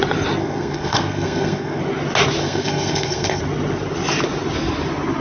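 Sneakers being handled and set against a wooden floor: four short knocks about a second apart, the third the loudest, over a steady low hum.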